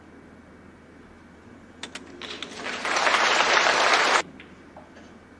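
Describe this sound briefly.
Snooker balls clicking.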